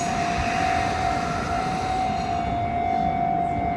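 Sotetsu 10000 series electric train standing at the platform with its doors open: a burst of air hiss that begins just after the start and fades away over about three seconds, over a steady high tone.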